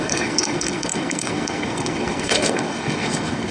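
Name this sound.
fly-tying thread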